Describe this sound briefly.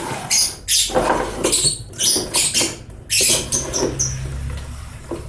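Scattered short clicks and rattles throughout.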